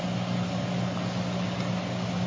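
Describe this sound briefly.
Steady low mechanical hum, with four sharp clinks in the later part.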